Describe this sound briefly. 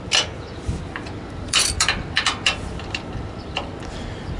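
Ratchet wrench clicking as a very tight bolt is worked loose.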